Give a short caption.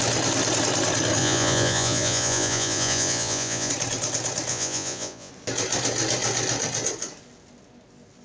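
Sewing machine stitching a seam through layers of petticoat net, running fast in four bursts. A long run and a short one come first.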